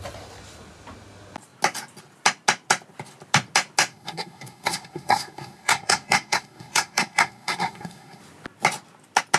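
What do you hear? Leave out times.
Kitchen knife cutting fennel and bell peppers on a plastic cutting board.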